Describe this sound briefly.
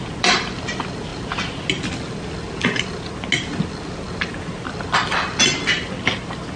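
Close-miked chewing and biting of food, with a fork and knife clicking against the plate now and then.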